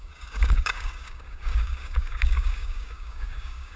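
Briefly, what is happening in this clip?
Skis hissing and scraping over packed snow through a series of turns, with wind buffeting the camera microphone in gusts as the skier descends.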